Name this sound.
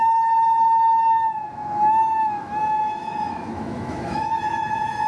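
train horn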